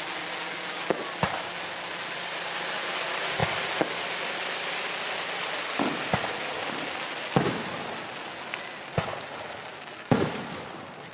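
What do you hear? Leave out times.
Aerial fireworks display.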